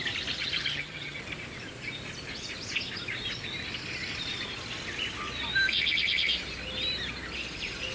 Wharton State Forest, NJ, USA - Penn Swamp Dawn
Two brief, joined recordings of a single dawnchorus at Penn Swamp located deep off the beaten track in Wharton State Forest. (Fostex FR2-LE; AT3032)
1 May, 05:30